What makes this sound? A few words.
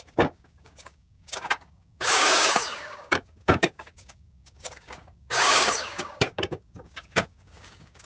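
miter saw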